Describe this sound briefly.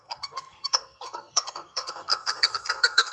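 Chukar partridge calling.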